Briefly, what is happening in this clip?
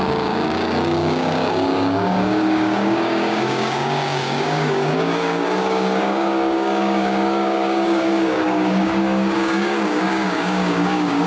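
Super modified 2WD pulling truck's supercharged engine running hard under load as it drags the pulling sled.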